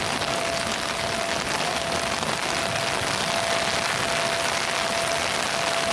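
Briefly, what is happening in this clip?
Heavy rain pouring steadily.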